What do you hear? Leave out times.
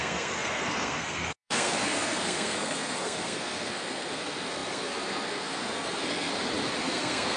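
Heavy storm surf whipped up by a cyclone: large waves breaking and foaming water rushing in a steady noise.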